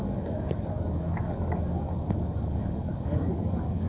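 Small steel gearbox parts clicking as they are picked up and handled: two sharp metallic clicks about a second and a half apart, with a few fainter ticks between, over a steady low rumble.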